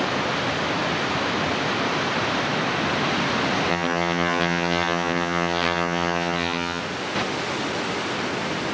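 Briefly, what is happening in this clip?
Dam spillway release: a heavy flow of water pouring over the dam and crashing into the pool below, a loud steady rush of falling water.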